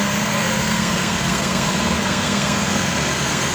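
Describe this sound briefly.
Combine harvester's engine running steadily at an even speed.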